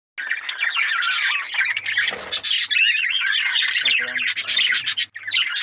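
Budgerigars chattering and squawking, a busy, fast-warbling run of calls that starts about half a second in, with sharp scratchy clicks mixed in.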